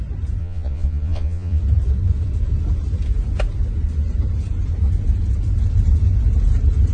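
Vehicle driving on a gravel dirt road, heard from inside the cabin: a steady low rumble of tyres and engine, with two sharp ticks about a second and a half and three seconds in.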